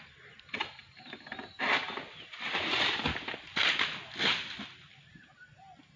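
Oil palm harvesting with an egrek pole sickle: light clicks and scrapes of the blade working at the palm, then rustling fronds and several heavy thuds in the middle as a cut ripe fruit bunch and frond drop to the ground.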